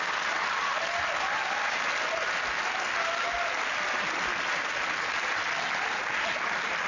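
Studio audience applauding steadily, a dense even clatter of clapping.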